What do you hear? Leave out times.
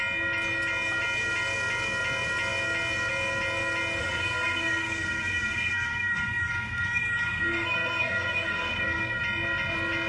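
Railroad grade crossing bells ringing steadily and rapidly while the crossing's lights flash and its gate arms lower.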